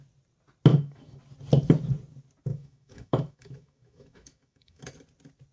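Sharp clicks and knocks of an RC truck's motor and transmission unit being pushed and wiggled by hand into the chassis and its rubber mounts. A few separate knocks come loudest about a second in, then a quick cluster and scattered lighter clicks.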